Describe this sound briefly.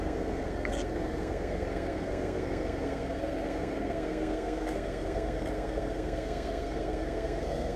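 Steady drone of a running engine with a deep rumble underneath, holding one even level throughout, with a few faint clicks.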